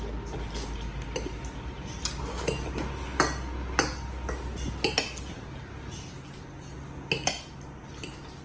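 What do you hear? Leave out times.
Metal fork and spoon clinking and scraping against a ceramic bowl while spaghetti is twirled and eaten, in scattered sharp clicks.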